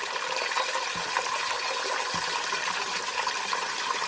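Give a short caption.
Rainwater running from a water-butt tap into a metal saucepan, a steady stream splashing into the pan.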